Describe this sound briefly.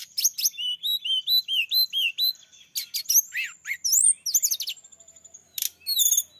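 Male hill blue flycatcher (tledekan gunung) singing long, continuous runs of varied clear whistles, fast trills and quick up-and-down sweeps, broken only by brief pauses.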